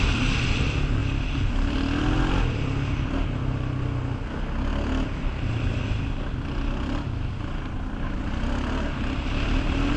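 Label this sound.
ATV engine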